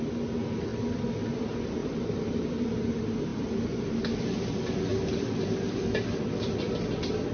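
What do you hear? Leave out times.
Commercial wok burner running with a steady roar under a wok of food being stir-fried.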